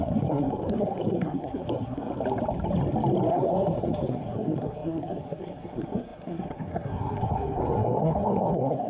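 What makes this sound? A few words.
underwater noise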